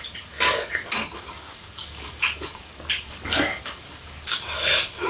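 Metal spoons clinking and scraping against ceramic bowls on a metal tray during a meal: a scattering of short clinks, one about a second in with a brief metallic ring.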